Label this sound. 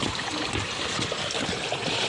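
rooster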